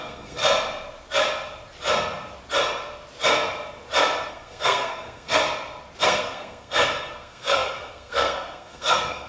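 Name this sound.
breathing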